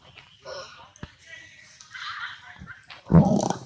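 Macaques calling: faint short calls, then a louder, lower call about three seconds in.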